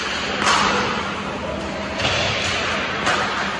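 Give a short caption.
Ice hockey practice on the ice: skates scraping, with several sharp knocks of sticks and pucks.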